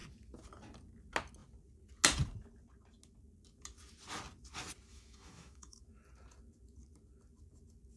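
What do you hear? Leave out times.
Handling noise from a Milwaukee M18 5Ah battery pack being taken apart by hand: its loose circuit board and plastic casing give scattered clicks, knocks and short scrapes, with a few sharper clicks, over a faint steady hum.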